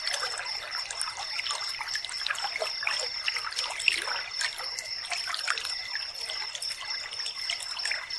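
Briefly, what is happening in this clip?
River water trickling and gurgling over stones, with a steady, high-pitched, finely pulsing trill of night insects over it.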